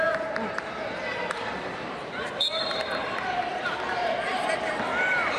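Referee's whistle, one short high blast just under two and a half seconds in, starting the wrestlers from the referee's position. Shouting from coaches and spectators runs throughout.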